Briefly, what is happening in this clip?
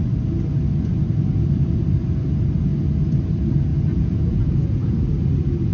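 Cabin noise inside a Boeing 777-300ER on descent: the steady, loud low rumble of airflow and its GE90-115B engines.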